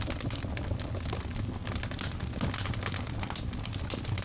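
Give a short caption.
Fireplace fire crackling: irregular sharp pops and snaps, scattered throughout, over a steady low rumble.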